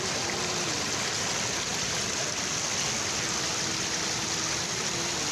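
River water rushing and splashing over rock ledges at the brink of a waterfall: a steady, loud rush of white water that does not let up.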